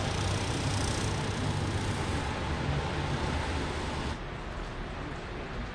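Small engine of a walk-behind snowblower running steadily with a low drone. About four seconds in it gives way to quieter, even street noise.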